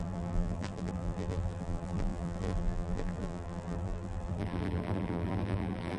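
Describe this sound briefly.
Steady aircraft noise during an aerotow that switches abruptly several times. One sound is the tow plane's engine and propeller drone, with a steady low tone.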